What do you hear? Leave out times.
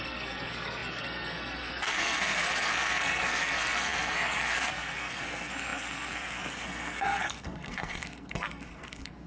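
A metal spoon clinks against a small glass bowl while stirring a sauce.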